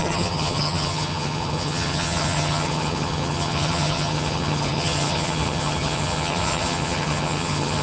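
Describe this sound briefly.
Engine-driven portable bandsaw mill running steadily, its band blade sawing through a dry acacia log.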